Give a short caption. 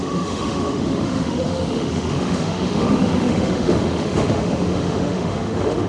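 Tomorrowland Transit Authority PeopleMover car running along its track.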